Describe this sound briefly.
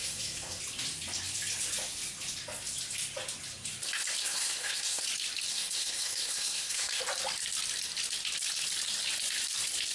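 Water splashing and trickling, full of small drips and splashes.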